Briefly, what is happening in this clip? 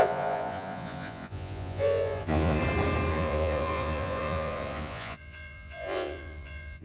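Train horns sounding in a string of separate clips.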